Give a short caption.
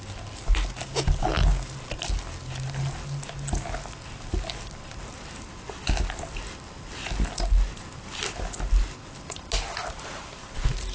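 Thick cake batter being stirred and folded in a glass bowl: irregular wet squelching, with scattered sharp clicks from the utensil against the bowl.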